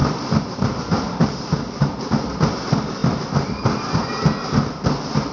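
Drums beating a fast, steady rhythm of low thumps, about three strikes a second, to accompany a street dance.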